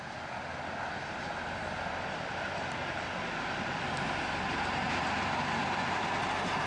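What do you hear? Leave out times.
Red Uerdingen diesel railbus approaching and passing close by.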